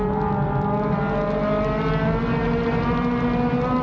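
Race car engine heard from inside the cockpit under power, its pitch climbing steadily as the revs build, then dropping about four seconds in as the revs fall away.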